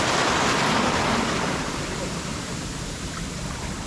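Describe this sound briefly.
Ocean surf breaking on a beach.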